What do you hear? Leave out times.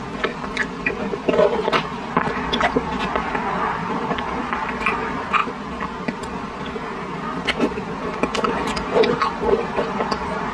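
Close-miked, wet mouth sounds of eating soft chocolate lava cake.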